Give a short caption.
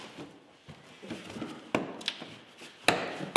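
Scattered sharp clicks and knocks of a hand tool and gloved hands on an old snowmobile's seat and body as the seat is worked loose, with faint rustling between. About five knocks.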